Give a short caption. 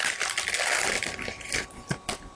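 A Topps Chrome baseball card pack being torn open, its foil wrapper crinkling and crackling with sharp clicks.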